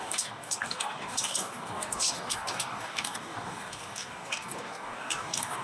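Pump sprayer spraying salt-water weed killer: a steady hiss with many irregular small ticks and clicks.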